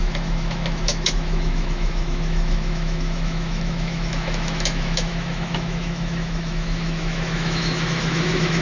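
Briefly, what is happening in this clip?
Mitsubishi Colt T120SS pickup's 1.5-litre four-cylinder petrol engine idling steadily at a constant low hum.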